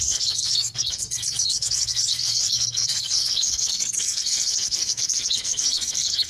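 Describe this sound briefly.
Sunbirds chirping and twittering in a dense, unbroken stream of rapid high, thin notes, played as a lure call (suara pikat) for sunbirds.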